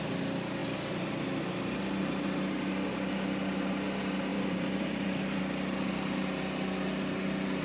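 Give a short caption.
Portable sawmill's engine running steadily.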